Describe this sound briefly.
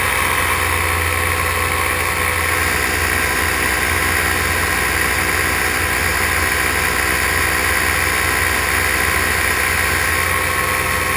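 Paramotor engine and propeller running steadily in flight: a constant engine drone with a strong low hum and no change in throttle.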